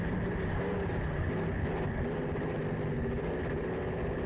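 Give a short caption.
Super Rod race car's engine heard from inside the cockpit, running hard on a dirt oval.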